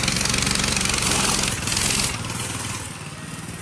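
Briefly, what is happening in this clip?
Mini bike's small single-cylinder engine revving hard while the rear tire spins in loose dirt for a burnout.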